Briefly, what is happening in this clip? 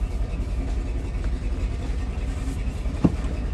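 Lifted pickup truck's engine running through headers and a home-welded exhaust, heard from inside the cab while driving slowly.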